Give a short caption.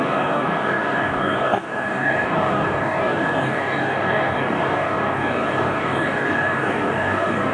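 Cabin noise of an Aérospatiale AS350B Squirrel helicopter in flight, heard from inside the cockpit: its Turbomeca Arriel turboshaft and rotors give a steady, loud noise with a constant high turbine whine.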